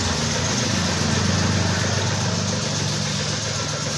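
A steady, low engine hum with an even hiss over it, like an engine running at idle.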